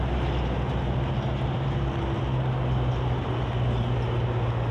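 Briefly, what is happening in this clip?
Steady expressway traffic noise: cars, vans and trucks passing at speed, with a low engine drone from heavy trucks.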